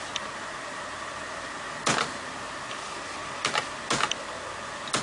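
Scattered clicks from a ThinkPad laptop's keys and buttons, about eight in all, several in quick pairs of the kind a double-click makes.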